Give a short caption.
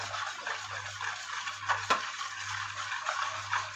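Wire balloon whisk beating a runny cream-and-milk mixture in a plastic bowl: a steady, fast swishing, with the wires knocking against the bowl now and then.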